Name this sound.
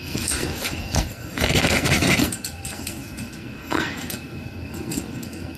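cat tunnel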